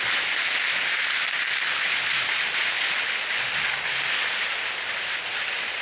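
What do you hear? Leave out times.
Wild hogs moving through dry grass and leaf litter.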